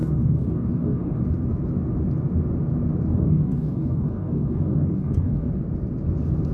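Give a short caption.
A car driving at speed, heard from inside the cabin: a steady low rumble of road and engine noise.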